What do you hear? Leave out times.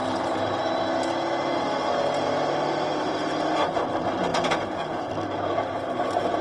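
Opel Astra OPC rally car's engine heard from inside the cabin, revving hard and climbing and dropping in pitch through the gear changes, over road and gravel noise, with a couple of sharp knocks from the car.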